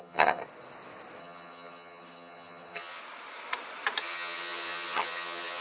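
Small hard parts clicking and tapping as a hose adapter and fittings are handled: two sharp clicks about half a second apart near the start, then a few lighter clicks later, over steady background noise.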